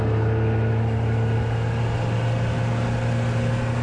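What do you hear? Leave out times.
Yamaha 115 outboard motor pushing the boat under way.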